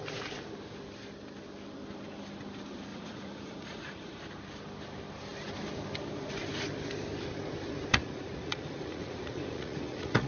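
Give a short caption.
An engine idling steadily.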